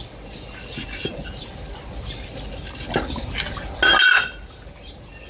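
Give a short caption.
Knife and hammer cutting a large fish on a wooden chopping board: scattered single knocks.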